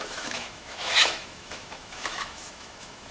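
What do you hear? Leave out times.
Sheets of painted paper being picked up and handled on a tabletop: a few short, quiet rustles and light taps.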